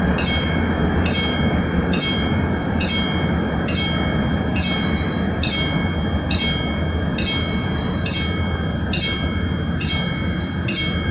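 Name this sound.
level crossing bell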